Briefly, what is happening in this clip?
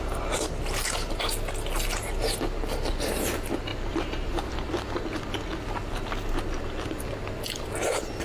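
Close-miked crackling and clicking of a soy-marinated shrimp's shell being peeled apart by hand, with wet squishing.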